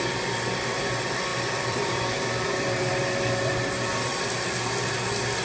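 Steady hiss with a low, even hum, unchanging throughout: background machine or water noise in a small tiled bathroom.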